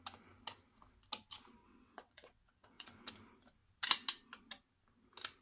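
Irregular small clicks and ticks of a flat-blade screwdriver working the terminal screws of a UK double electrical socket and knocking on its plastic body while the wires are undone. The sharpest clicks come about three and a half seconds in.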